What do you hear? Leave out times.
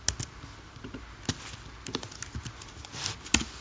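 Computer keyboard typing: irregular key clicks.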